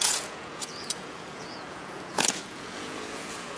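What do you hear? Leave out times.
Sharp clacks of an honor guard's bayoneted drill rifles being swung and slapped in unison: about six separate hits.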